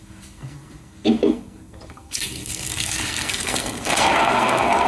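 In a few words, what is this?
beer faucet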